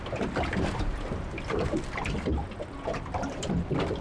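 Small waves lapping against the hull of a small open boat, with scattered light knocks and rustles.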